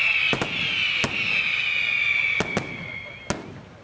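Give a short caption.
St. Mary Fireworks aerial fireworks display.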